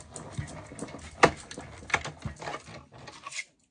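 Manual die-cutting machine pulling a plate sandwich with a metal frame die and copper foil through its rollers: a grinding, rubbing run with several sharp clicks, the loudest about one and a half seconds in. It stops shortly before the end.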